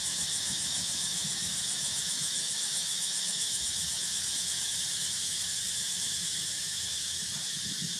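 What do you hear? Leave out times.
A steady, high-pitched chorus of buzzing insects with a fast fluttering pulse in it.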